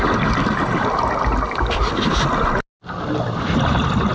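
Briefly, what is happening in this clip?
Muffled underwater noise with gurgling air bubbles, heard through a diver's camera in its underwater housing.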